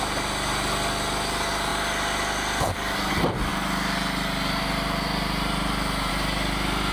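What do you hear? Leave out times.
Gas engine of a chainsaw sawmill running steadily at speed, with a few sharp knocks.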